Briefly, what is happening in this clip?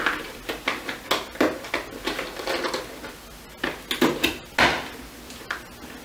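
Cardboard box of a hand mixer being opened and handled: flaps and a paper insert rustling.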